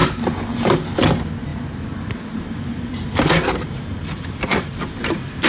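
Plastic clicks and knocks from an HP Laser MFP 135a printer as its toner cartridge and cover are handled: about six sharp, separate knocks, the loudest near the start and in the second half.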